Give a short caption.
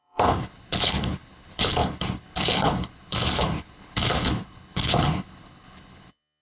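Knife crunching through the toasted crust of grilled Italian bread against a wooden cutting board.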